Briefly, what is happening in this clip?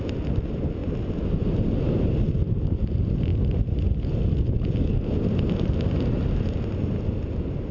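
Wind buffeting an action camera's microphone in paragliding flight: a steady low rumble of rushing air that eases a little now and then.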